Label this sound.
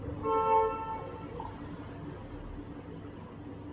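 vehicle horn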